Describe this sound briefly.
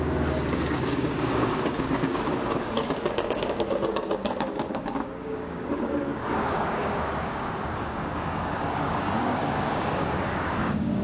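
Several performance cars, among them Ford Mustangs and a Subaru Legacy GT, pulling away and accelerating past one after another, engines revving with the pitch rising and falling several times.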